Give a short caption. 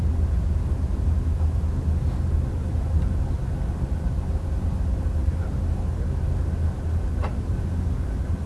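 Steady low rumble of an AVE Series 103 high-speed train running at speed, heard inside the passenger cabin, with a faint steady hum over it. A few faint clicks come late on.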